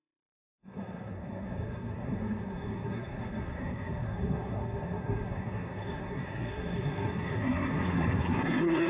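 Vintage electric tram running along a cobbled street toward the listener, its rumble starting abruptly about a second in and growing steadily louder as it comes close. Near the end a steady whine sets in over the rumble.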